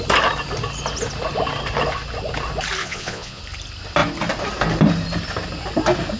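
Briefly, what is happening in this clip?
Dishes washed by hand in plastic basins: water sloshing and trickling, with small clinks of bowls and plates.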